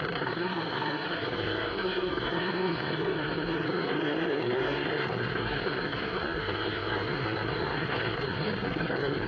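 Motorcycle engine running at low speed in slow traffic. It rises in pitch and gets louder about three and a half to four and a half seconds in as the bike speeds up, then eases back, and the sound cuts off suddenly near the end.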